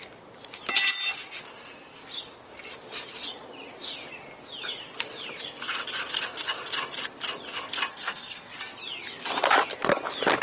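Small birds chirping in short falling calls, with a loud, short ringing note about half a second in, and sharp metallic clicks and knocks near the end from tools being handled on the car's front suspension.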